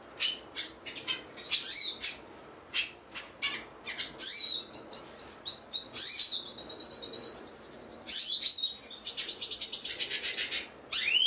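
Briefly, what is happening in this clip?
A caged yellow-rumped cacique sings.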